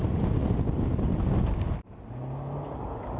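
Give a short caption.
Honda S2000's four-cylinder engine revving hard on loose gravel, heard from the bonnet-mounted camera under heavy wind and road rumble.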